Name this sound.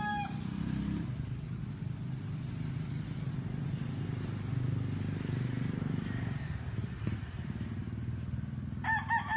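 rooster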